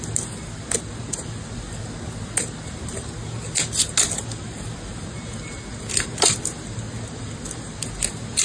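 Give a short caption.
Scissors snipping through thin plant stems.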